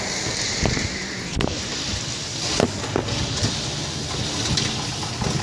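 Camera handling noise: the microphone rubbing and scraping against fabric in a steady crackly rush, broken by several sharp knocks.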